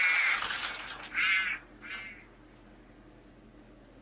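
A crow cawing three times in the anime's soundtrack, each caw shorter and fainter than the last, dying away by about halfway through.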